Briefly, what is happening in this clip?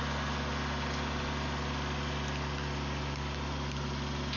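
Kubota BX24 compact tractor's three-cylinder diesel engine running steadily under load while dragging a log on a chain.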